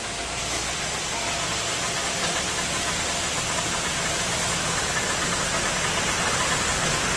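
Miniature ride-on train approaching along the track, its running noise over a steady hiss growing gradually louder.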